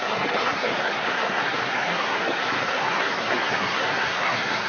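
Waterfall cascade: white water rushing and splashing over rocks in a steady, even rush.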